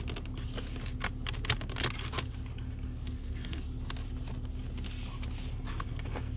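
Plastic clicks and scrapes as a BMW E39's climate control panel is worked loose from the centre console, the sharpest snap a little under one and a half seconds in, over a steady low hum.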